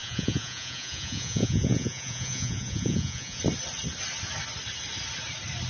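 Compressed air from an air hose hissing steadily into the filler of a diesel fuel tank, pressurizing it to push fuel through the lines and purge air at the injection pump; the hiss cuts off suddenly at the end, with a few low bumps underneath.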